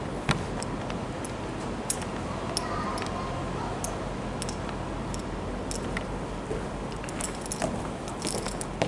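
Steady background room noise with scattered light clicks and taps, which crowd together near the end.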